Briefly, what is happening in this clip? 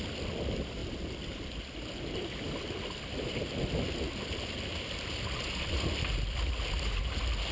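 Water rushing and splashing along the hull of a heeled sailboat under way, with wind buffeting the microphone.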